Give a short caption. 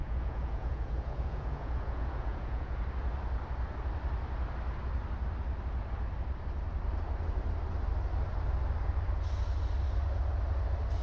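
Norfolk Southern freight train passing.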